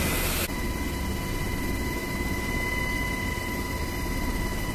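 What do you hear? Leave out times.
UH-60 Black Hawk helicopter running on the ground: a loud, steady roar of rotor and turbine noise.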